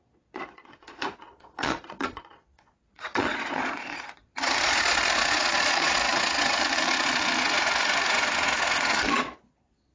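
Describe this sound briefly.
Plastic toy kitchen pieces handled: light clicks and taps as toy bread slices, a toy toaster and plastic tongs are moved about.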